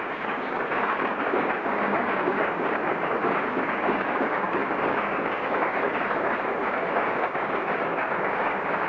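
A roomful of people applauding, a dense unbroken clapping that holds steady throughout.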